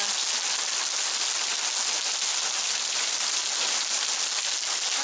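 Heavy rain pouring down steadily, drops striking cars and soaked ground.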